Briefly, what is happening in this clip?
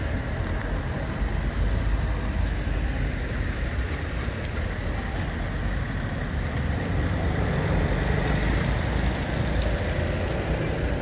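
Street traffic: a steady rumble of road vehicles.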